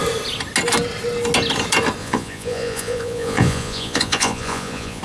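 Combination wrench clinking on a bolt of a truck's front suspension as it is turned by hand and refitted between swings: a string of sharp, irregular metal clicks, the loudest about three and a half seconds in.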